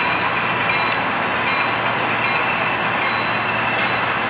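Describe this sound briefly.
HO-scale model freight train rolling along the layout's track: a steady running noise of wheels on rails.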